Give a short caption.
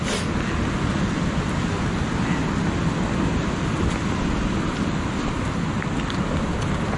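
Wind on the microphone: a steady, continuous low rush.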